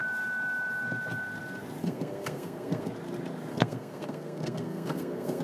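A steady high beep that cuts off about two seconds in, then the 2011 BMW X5's straight-six diesel engine running with a wavering pitch as the SUV is driven through deep snow, with a few sharp knocks.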